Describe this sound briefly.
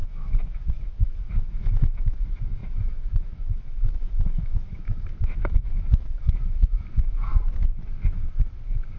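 Mountain bike rolling over a rough dirt and rock singletrack: the frame and components rattle and knock over bumps in quick, irregular succession over a steady low rumble of tyres and air on the bike-mounted microphone.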